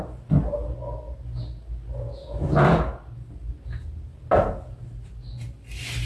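A taken-down fabric curtain being handled and gathered up: a few sharp knocks and rustles, the loudest about two and a half seconds in. A steady low hum runs underneath.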